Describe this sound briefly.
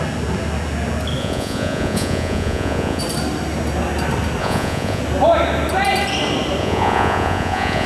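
Voices chattering and echoing in a large gym hall, with scattered sharp metallic clicks and pings: steel longsword blades striking during a sparring bout.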